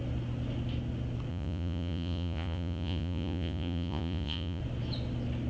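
Steady low hum of room machinery, with a few light clicks from a computer keyboard and mouse.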